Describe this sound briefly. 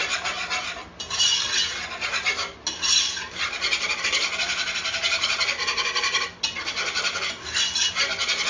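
A utensil stirring and scraping around the inside of a saucepan, in repeated strokes with short pauses.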